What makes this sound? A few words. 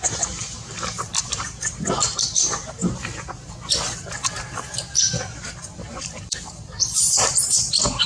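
monkey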